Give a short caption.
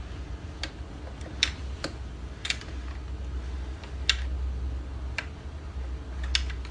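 Scattered small clicks and rattles of wires with metal bullet connectors being pushed by hand through a hole in a motorcycle engine casing.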